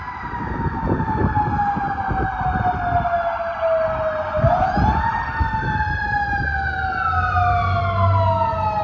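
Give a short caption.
Fire truck's mechanical siren wailing in long slow falls in pitch, each broken by a quick rise, over the low rumble of the truck's engine.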